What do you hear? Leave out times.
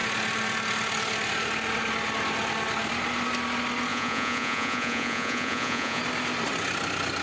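Preet 6049 tractor's diesel engine running steadily under heavy load while pulling a 13-tine cultivator through soil.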